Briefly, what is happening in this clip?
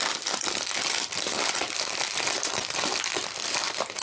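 Small plastic zip-lock bags of square diamond painting drills crinkling and rustling as they are handled, a dense crackle of many small clicks.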